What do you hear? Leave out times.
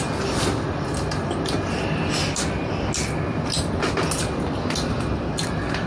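A child chewing food.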